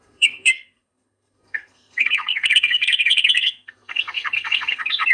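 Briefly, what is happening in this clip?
Yellow-vented bulbul singing bubbly, chattering phrases.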